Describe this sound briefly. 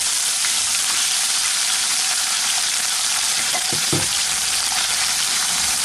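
Small fish frying in hot mustard oil in a kadai, with a steady sizzle that starts at once as the fish go into the oil.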